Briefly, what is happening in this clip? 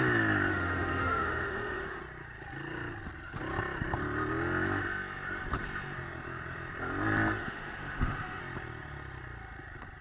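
Dirt bike engine riding a trail, revving up and easing off repeatedly as the throttle opens and closes, with scattered knocks and rattles.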